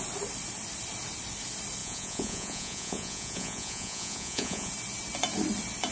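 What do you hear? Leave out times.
Steady hiss of steam, which the cook puts down to a pressure cooker venting beside a pan of octopus, shrimp and mushrooms simmering down in sauce.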